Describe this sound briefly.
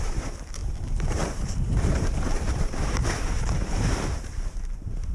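Wind buffeting the action camera's microphone during a ski descent, a heavy steady rumble, with skis hissing and scraping over the snow in repeated surges as the skier turns.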